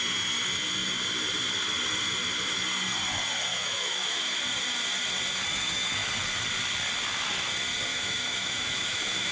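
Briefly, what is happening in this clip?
Radio-controlled helicopter spooling up.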